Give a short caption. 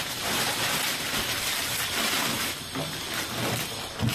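A clear polythene bag crinkling and rustling as a solar inverter unit is worked out of it, with several sharp knocks.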